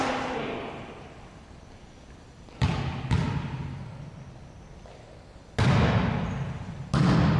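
A volleyball being struck during a rally: four sharp smacks, a close pair about two and a half seconds in, then two louder ones about five and a half and six and a half seconds in. Each rings out in a long echo off the large gym hall.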